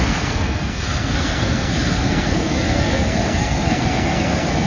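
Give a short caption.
Ocean surf breaking and washing up the sand, with wind buffeting the microphone.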